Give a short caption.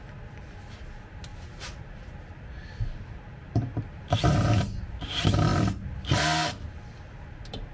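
Cordless drill-driver run in short trigger bursts, driving screws through a metal drawer runner into a chipboard cabinet side.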